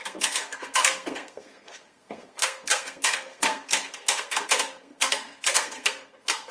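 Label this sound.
ratchet strap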